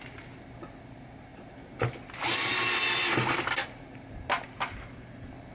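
DeWalt cordless drill/driver running for about a second, driving a screw into the pop bumper assembly, with a click just before and a few sharp clicks after.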